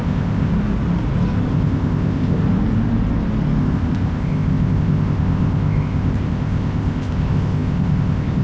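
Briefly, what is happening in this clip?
Steady low rumble of city road traffic heard from an elevated walkway, continuous and unchanging in level.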